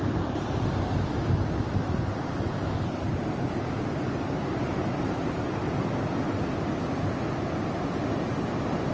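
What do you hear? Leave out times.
Fast, muddy water rushing and churning down a concrete irrigation canal and through a sluice gate, a steady, even rush of water noise.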